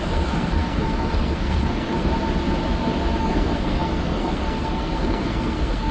Zhonghe St., Shulin Dist., New Taipei City - Small alley
Small alley, Near rail station, Traffic Sound, Traveling by train
Sony PCM D50+ Soundman OKM II